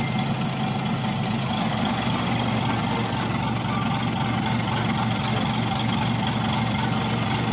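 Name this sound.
machinery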